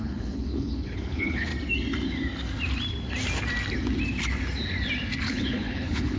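Outdoor ambience: small birds chirping in short, high calls that step up and down in pitch, over a steady low rumble, with a few sharp clicks.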